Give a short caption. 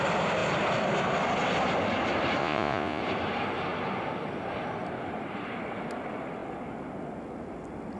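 Boeing 737-800 airliner on landing approach passing low overhead on its two CFM56-7B turbofan engines.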